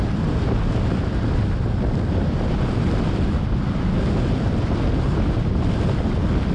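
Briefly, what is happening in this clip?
Steady low rumble of wind on the microphone of a camera on a moving car, mixed with road noise. It holds an even level throughout.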